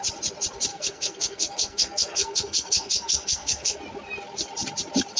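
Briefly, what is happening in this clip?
Air pump inflating an inflatable boat.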